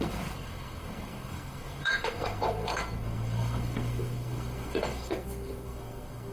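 Light clinks and knocks of small hard objects being handled, in a cluster about one and a half seconds in and another about four and a half seconds in, over a low steady hum.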